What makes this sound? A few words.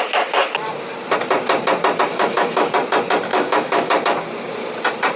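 hammer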